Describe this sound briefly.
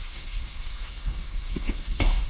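Aerosol spray paint can hissing as the paint is sprayed in long strokes, broken by a few short pauses between strokes.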